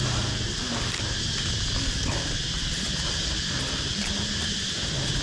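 Steady outdoor insect chorus, a continuous high-pitched drone, with a few faint sharp clicks scattered through it.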